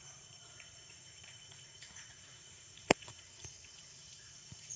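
A puppy eating soft rice porridge from a metal plate: small wet clicks of mouth and tongue, with one sharp click about three seconds in and a lighter one near the end. A steady high insect drone runs underneath.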